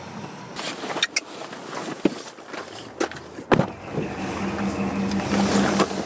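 Car interior: steady road noise at first, then a few sharp knocks and clunks, and rustling as the driver climbs in through the open door over a steady low hum.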